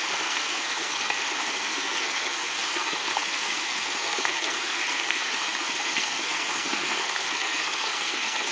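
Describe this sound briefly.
A small stream falling over rocks in a little cascade, splashing steadily with an even rush of water.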